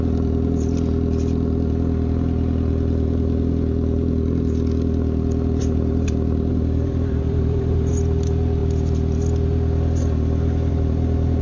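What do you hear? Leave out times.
Suzuki Bandit 650N's inline-four engine idling steadily, with no revving. A few faint light clicks are heard here and there.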